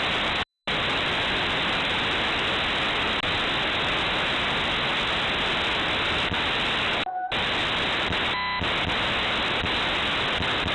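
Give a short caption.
Loud, steady static hiss that drowns everything else and cuts out suddenly for a moment about a dozen times.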